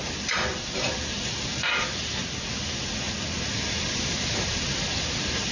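Vegetables sautéing in hot oil in an enamelled cast-iron pot, a steady sizzle. A metal spoon scrapes and stirs through them a few times in the first two seconds.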